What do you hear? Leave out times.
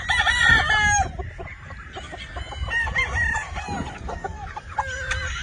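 A flock of Pumpkin hatch gamefowl, roosters and hens.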